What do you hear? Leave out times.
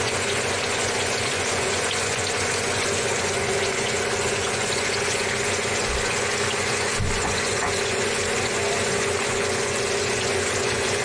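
Flour-coated fish pieces deep-frying in hot oil, with a steady sizzle and bubbling.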